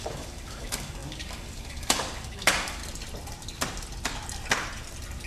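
Water dripping: single sharp drops falling at uneven intervals, roughly one to two a second, over a low steady hum.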